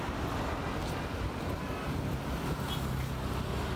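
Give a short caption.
Steady, loud road traffic noise: vehicle engines running and tyres on the road.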